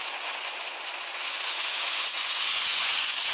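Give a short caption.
Cars driving through floodwater on a road, one after another.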